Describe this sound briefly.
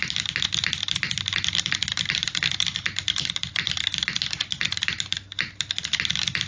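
Continuous fast typing on a top-mounted mechanical keyboard with linear Cherry MX Black switches, diamond-polished and lubed, in an aluminium plate with no dampening, under GMK keycaps. Keystrokes run densely.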